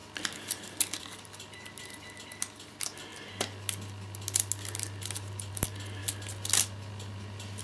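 Handling noise from a plastic plug-in power adapter and its cable being turned over and untangled: scattered small clicks and taps. A low steady hum runs underneath and gets louder about three seconds in.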